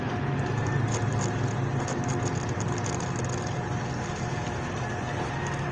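Electric water pump motor running with a steady hum while water sprays out of an open priming port held under a hand: the pump is being primed, air purged until it starts drawing water.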